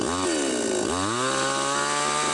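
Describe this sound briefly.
Two-stroke gasoline chainsaw running continuously.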